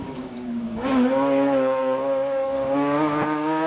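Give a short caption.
Rally car engine racing on a hill-climb stage, its pitch sweeping up under hard acceleration and dropping back on lifting off and braking, several times over.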